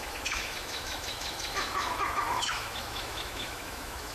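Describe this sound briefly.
Vervet monkey calling.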